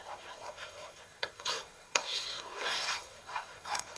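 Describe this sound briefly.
Metal spoon scraping and stirring thick white sauce in a steel pan, in irregular rasping strokes with a couple of short pauses.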